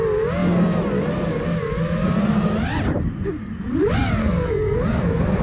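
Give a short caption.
Five-inch FPV quadcopter's motors and propellers whining, the pitch rising and falling with the throttle.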